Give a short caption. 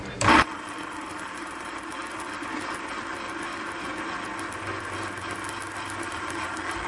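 Metal lathe running with a cutting tool turning down a metal bar, a steady rubbing, scraping cut as long curling swarf comes off, over the hum of the machine and a faint high whine.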